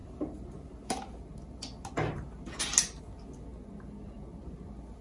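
A few light clicks and taps of a plastic measuring-spoon set and a small extract bottle being handled while anise extract is measured out, the sharpest click at the very start.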